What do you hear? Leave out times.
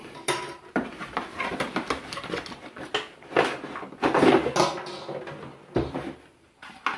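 Cardboard box and its paper packaging being handled: an irregular run of rustling, scraping and knocks as a plastic aquarium internal filter is lifted out of its box.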